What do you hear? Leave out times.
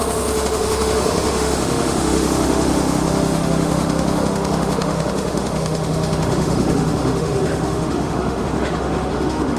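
Diesel-hydraulic miniature locomotive D1994 "Eastleigh" running steadily as it draws its coaches up to the platform.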